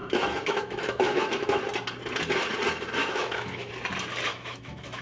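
Ice cubes clattering into a glass as it is filled with ice: a dense, continuous run of quick clinks.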